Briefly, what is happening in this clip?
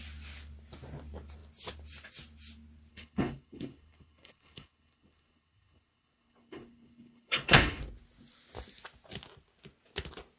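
Two four-week-old Egyptian Mau kittens wrestling and scrambling on a padded pet bed: scattered soft knocks, bumps and scuffles.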